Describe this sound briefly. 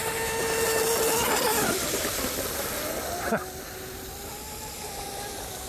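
Electric RC hydroplane with a Leopard 4082 1600kv brushless motor running laps near full throttle.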